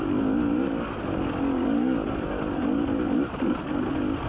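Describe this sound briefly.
300 cc two-stroke enduro motorcycle ridden along a technical trail, its engine revving up and down as the throttle is worked on and off, with several short lulls.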